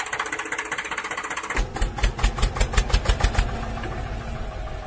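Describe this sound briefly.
Tractor engine running.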